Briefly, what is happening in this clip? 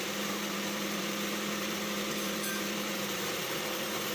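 Crane truck's engine running steadily at idle, driving the crane's hydraulics, with a constant hum.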